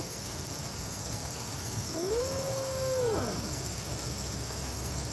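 A woman's drawn-out 'nnn~' hum of delight, a little over one and a half seconds in, rising in pitch, held, then falling away. Underneath is a steady high chirring of insects.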